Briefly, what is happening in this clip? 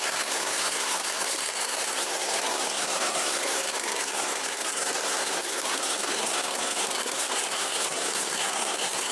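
Tiny gasoline model engine, 3/8-inch bore and 1/2-inch stroke, running fast and steady as it drives a garden-railway locomotive.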